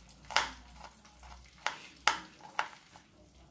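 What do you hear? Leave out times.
Kitchen knife slicing and chopping an onion on a wooden cutting board.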